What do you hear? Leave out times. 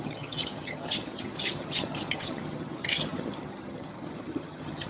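A soft pink brain-shaped squishy stress ball squeezed and kneaded in the hands: squelching with many small crackles and pops.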